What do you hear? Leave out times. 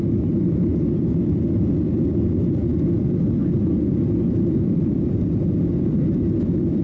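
Boeing 737-800's CFM56-7B turbofans at takeoff thrust and the rush of air past the fuselage, heard from inside the cabin over the wing during takeoff and climb-out: a loud, steady low rumble.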